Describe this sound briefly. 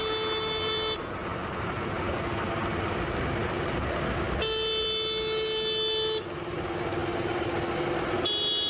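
Tractor horns honking over the steady running of several tractors' diesel engines as they pass.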